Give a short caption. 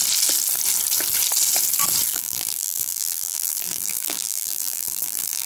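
A piece of sesame-coated bread dough deep-frying in hot oil in a steel pot.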